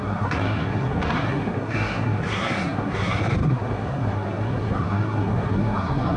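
Little raven giving three harsh caws in quick succession about one and a half seconds in, over a steady rumble of road traffic.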